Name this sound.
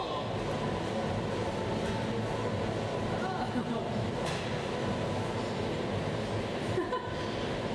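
background noise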